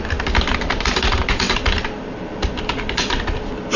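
Typing on a computer keyboard: a run of quick, irregular keystrokes, with a louder brief rush of noise at the very end.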